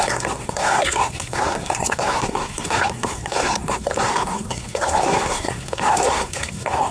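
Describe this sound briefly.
Pesticide solution being stirred by hand with a stick in a black tub: the liquid sloshes and swishes, with scattered clicks.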